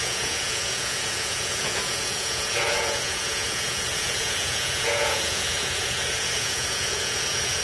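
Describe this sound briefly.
Robert Dollar Co. No. 3 steam locomotive standing and idling.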